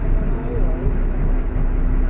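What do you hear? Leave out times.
Boat engine running steadily with a low hum, under wind and sea noise.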